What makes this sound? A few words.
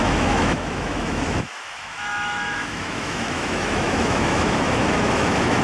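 car horn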